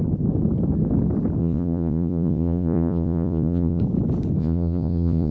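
Steady low rumble of wind buffeting the microphone, with a few faint clicks and knocks near the end.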